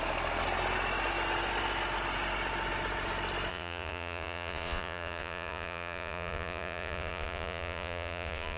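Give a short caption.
1997 Freightliner FLD 120's Cummins N14 Plus inline-six diesel pulling a grain trailer away under power, a steady engine note that slowly fades as the truck moves off.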